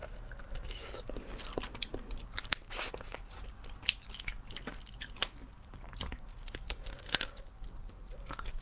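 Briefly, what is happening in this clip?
Boiled crayfish shells being cracked and peeled by hand close to the microphone, with frequent sharp cracks and snaps, mixed with chewing as the meat is eaten.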